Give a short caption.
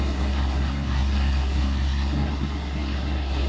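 SANY SY75C mini excavator's diesel engine running steadily while it digs.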